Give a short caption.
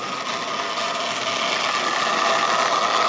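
Electric model railway train running along sectional track.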